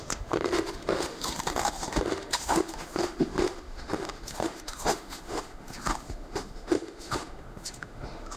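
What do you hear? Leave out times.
Chunks of hard clear ice bitten and chewed, a long run of sharp cracks and crunches, close to the microphone, with louder flurries of crunching at several points.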